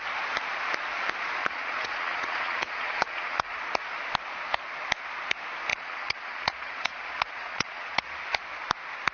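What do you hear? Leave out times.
Large audience in a hall applauding steadily.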